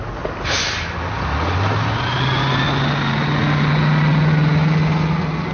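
City bus pulling away: a short hiss of air about half a second in, then its engine note rises and holds steady.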